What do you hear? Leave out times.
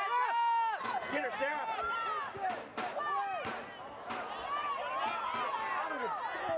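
Spectators shouting and calling out during a soccer game, many voices overlapping at once.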